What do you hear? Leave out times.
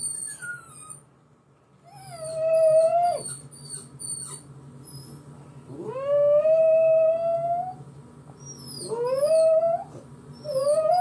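Jack Russell terrier howling, about five long howls that rise in pitch, set off by a recording of its own crying played back to it. Short, high-pitched falling whines from the playback come and go throughout.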